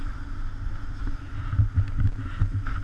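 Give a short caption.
Skis scraping and sliding over packed snow during a fast downhill run, under a steady low rumble of wind buffeting the camera's microphone, with a few brief louder swells.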